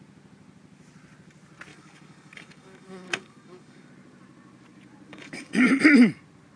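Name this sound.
engine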